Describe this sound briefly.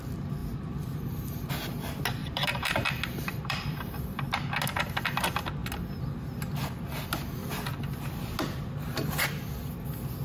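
Metal hand tools and parts clinking and rattling as they are handled, over a faint steady low hum.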